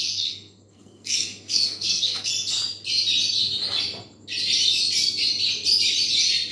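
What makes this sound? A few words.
bird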